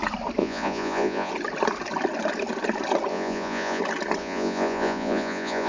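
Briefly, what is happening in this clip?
Water swirling down a large whirlpool vortex into a drain hole.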